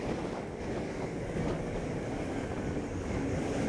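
Wind rushing over the microphone of a moving motorcycle at a steady level, with a Kawasaki Ninja 250R's parallel-twin engine running underneath.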